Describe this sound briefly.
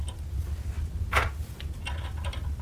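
Small steel bearing parts being handled and fitted onto a motorcycle frame's steering head tube.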